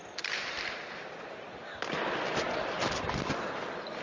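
Jai alai pelota cracking against the fronton walls during a rally: several sharp, echoing hits, a loud one about half a second in and the loudest about two seconds in, then quicker smaller hits.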